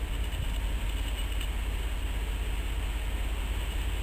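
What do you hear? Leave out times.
Steam locomotive running slowly tender-first toward the platform: a low, steady rumble.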